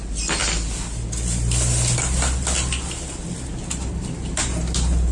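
Gree 16-inch air-conditioner condenser fan switched on with a click about half a second in, its motor giving a low steady hum as the three-blade plastic fan spins up. A few more clicks and taps follow from the switch and wiring being handled.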